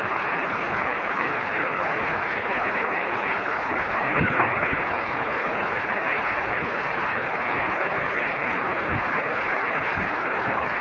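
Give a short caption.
Steady hiss of a shortwave receiver on 40-metre single-sideband, with a weak station's voice now and then barely rising just above the noise level.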